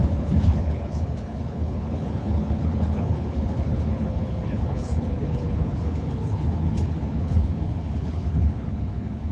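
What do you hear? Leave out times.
Cabin sound of a Wright GB Kite Hydroliner hydrogen fuel-cell double-decker bus.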